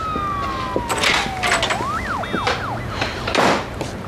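A door hinge creaking in long, thin squeaks: one slow falling squeak, then several irregular rising and falling ones. There is a short knock about a second in, and a louder thud near the end as the door shuts.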